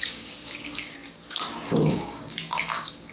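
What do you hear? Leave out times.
Hands sliding and pressing over skin slick with passion fruit pulp and seeds, giving soft wet smacks and small sticky clicks.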